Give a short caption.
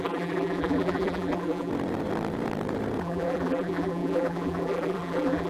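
Several racing quads (sport ATVs) running under hard throttle, their engines loud and continuous, the pitch rising and falling over and over as they accelerate and ease off.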